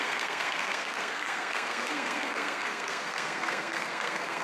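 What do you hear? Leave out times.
Audience applauding steadily after an orchestral performance.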